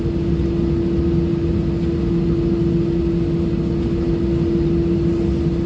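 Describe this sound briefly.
Cabin noise of an Airbus A320-family airliner taxiing: a steady hum of the jet engines at idle, with a constant mid-pitched tone over a low rumble.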